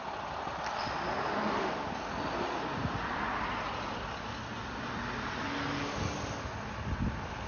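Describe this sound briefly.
School bus engine running as the bus pulls out and drives along the road, with tyre and traffic noise that swells and fades a few times.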